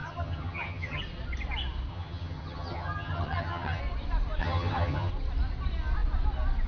Chiayi Park, Chiayi City - in the Park
in the Park, birds sound
Chiayi City, Taiwan, 18 April